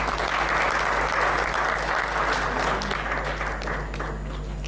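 Audience applauding, a dense patter of clapping that starts at once, holds for a few seconds and dies away about four seconds in.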